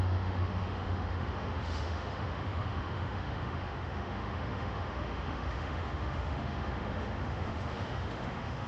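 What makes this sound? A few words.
truck engine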